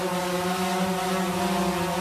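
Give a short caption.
DJI Phantom 3 Advanced quadcopter hovering, its four motors and propellers giving a steady, pitched buzz.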